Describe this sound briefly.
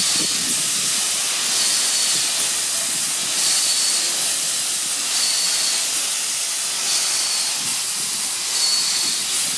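Steam locomotives hissing steadily and loudly as steam vents around their cylinders and wheels.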